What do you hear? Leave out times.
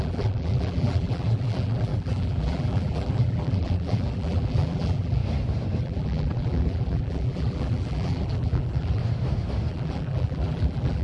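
Train running across a steel truss railway bridge, heard at an open carriage door: a loud, steady rumble with the clatter of wheels over the rails.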